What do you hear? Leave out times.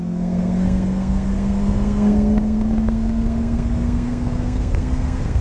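Lotus Elise's four-cylinder engine heard from inside the open cockpit under hard track driving. The revs climb slowly and drop back several times.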